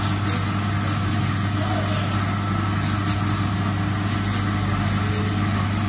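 Felt-tip marker strokes rubbing faintly on paper while colouring, repeating every half second or so, over a steady low hum.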